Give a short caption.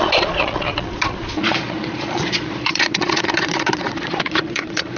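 Turning gouge cutting spalted silver birch on a spinning wood lathe, a loud steady scraping hiss of shavings.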